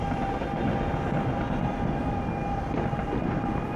Some fireworks and screaming for New Year 2020.
Recording from the 14th floor in the center of Belo Horizonte(Brazil), JK building.
Recorded by a AB Setup B&K4006
Sound Devices 833
Sound Ref: AB BR-191231T01
GPS: -19.923656, -43.945767
Recorded at midnight on 31st of December 2019
Região Sudeste, Brasil